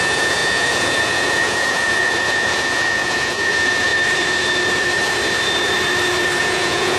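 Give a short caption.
Freight cars (covered hoppers, boxcars and tank cars) rolling steadily past. Their wheel flanges squeal against the rail in several high, steady tones that swell and fade as the wheels take the tight Horseshoe Curve.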